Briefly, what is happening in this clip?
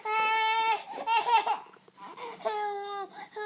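Baby crying in wailing bursts.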